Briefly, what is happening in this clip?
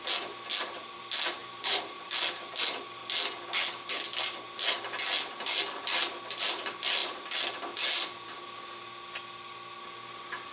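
A ratchet wrench clicks while it loosens a carburetor fastener. A few scattered clicks come first.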